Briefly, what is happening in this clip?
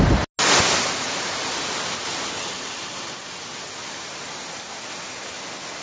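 Steady hiss of heavy rain and floodwater rushing down a flooded street.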